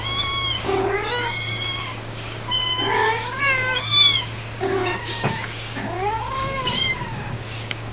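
A mother cat and her young kittens calling to each other: about six short, high mews with a rise-and-fall in pitch, with lower, shorter calls among them.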